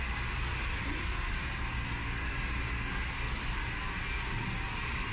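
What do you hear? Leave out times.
Electric hair clippers running with a steady buzz as they trim the hair at the back of a boy's neck.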